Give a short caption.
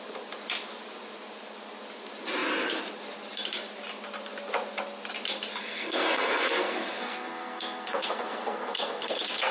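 Steel clanking and clinking as a lathe chuck is handled and swapped, with many sharp metal knocks.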